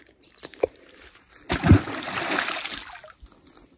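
A single splash into river water about two seconds in: a sudden low thump, then a second or so of rushing, spattering water that dies away. A few faint knocks come before it.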